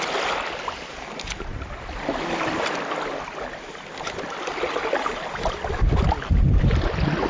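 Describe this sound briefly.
Wind buffeting the microphone in irregular low gusts over a steady wash of sea water.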